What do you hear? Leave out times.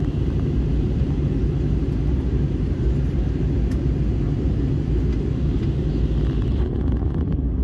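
Airbus A321neo cabin noise heard from a window seat: a steady low drone of jet engines and airflow during the descent toward landing.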